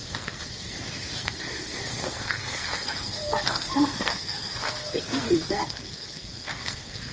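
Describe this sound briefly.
Mostly near silence with a steady faint high-pitched hum, and scattered light footsteps and rustles on dry grass from a person walking a leashed dog, with faint voices now and then.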